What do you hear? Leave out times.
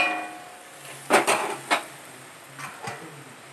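Metal cookware clanking.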